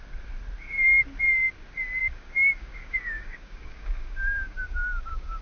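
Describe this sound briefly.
A person whistling a meandering tune in short notes, with a low wind rumble on the microphone from the moving bicycle.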